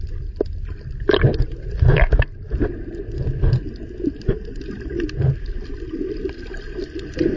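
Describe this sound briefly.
Muffled underwater sound of sea water moving and gurgling around a submerged camera, with scattered small clicks and knocks.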